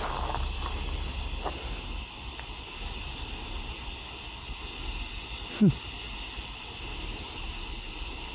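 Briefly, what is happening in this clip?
Homemade smoke grenade burning on the ground, giving a steady hiss as it jets out white smoke.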